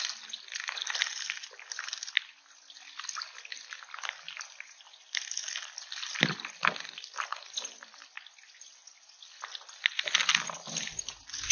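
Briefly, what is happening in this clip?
Small songbirds (a Tufted Titmouse and Tennessee Warblers) bathing in shallow pond water.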